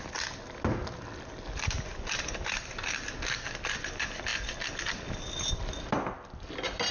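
Metal utensil clicking and scraping against a frying pan as beef fajita meat is stirred, a string of irregular sharp clicks several times a second.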